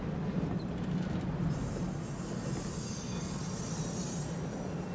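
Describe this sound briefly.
Passenger cars of a steam excursion train rolling past on steel rails, with a steady rumble and occasional clicks from the wheels.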